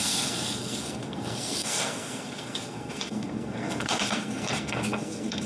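A sheet of paper sliding across a wooden tabletop, then crisp crackling and rustling from about halfway as the folded paper is opened and handled.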